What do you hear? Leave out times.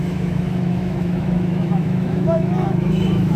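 Street traffic: a steady low engine hum from idling vehicles, with brief snatches of voices in the background.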